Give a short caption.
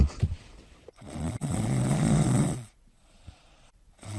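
Cat snoring.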